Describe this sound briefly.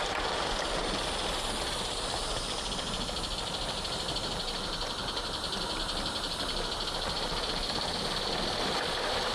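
A 16mm-scale live-steam garden-railway train running on 32 mm gauge track: the wagons' wheels rattle along the rails under a steady steam hiss from the small locomotive.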